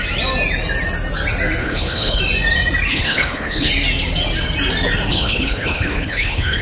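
Many caged white-rumped shamas (murai batu) singing over one another in competition: a dense, loud tangle of shrill whistles and sharp rising and falling notes.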